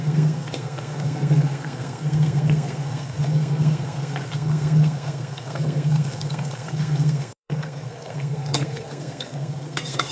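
Methi atta mathri deep-frying in oil in a steel pan, the oil bubbling and crackling, under a steady low hum. Near the end a metal spatula clinks against the pan a few times as the pieces are turned.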